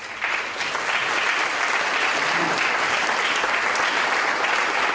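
Audience applauding, swelling in the first half second and then holding steady.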